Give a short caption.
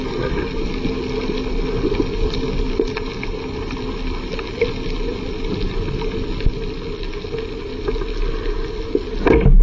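Underwater ambience with a steady hum.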